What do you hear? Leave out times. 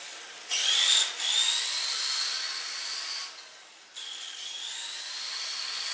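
Tamiya TT-01 R35 GT-R radio-controlled car running on pavement: its Tamiya Light-Tuned brushed electric motor and drivetrain whine, rising in pitch as it accelerates and cutting off sharply when the throttle is released.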